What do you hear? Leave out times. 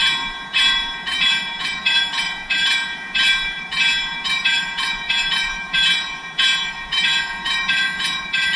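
Railway level-crossing warning bell ringing in a steady, rapid series of even strikes. This is the crossing's alarm sounding while the barriers are down for an approaching train.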